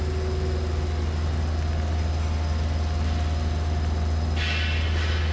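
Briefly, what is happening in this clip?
Steady low hum and whine of running industrial machinery.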